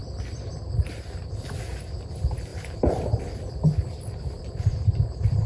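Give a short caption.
Steady, high-pitched insect chorus in grassy woodland.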